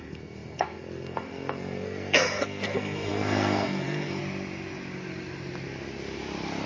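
An engine running at a steady speed, getting a little louder toward the end, with a few sharp clicks in the first half and a loud, short sound about two seconds in.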